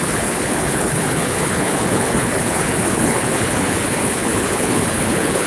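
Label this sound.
waterfall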